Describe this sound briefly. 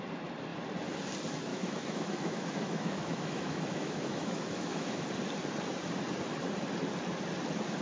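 Large brush-pile bonfire burning: a steady rushing noise of the flames.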